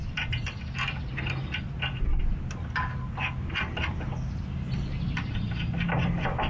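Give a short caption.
A steel wrench clicking and clinking against a steel sway bar disconnect link as its jam nut is worked, in short runs of light metal taps.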